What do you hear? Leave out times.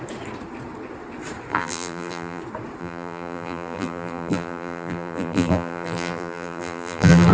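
Handling noise from a laptop motherboard and its heatsink-and-fan assembly being moved and worked on over a repair mat: rubbing and scraping with scattered clicks.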